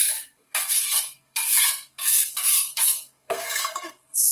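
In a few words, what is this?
putty knife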